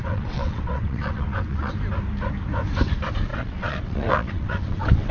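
Dog panting hard and fast, about three to four breaths a second, close to the microphone, over a low steady rumble of wind and movement.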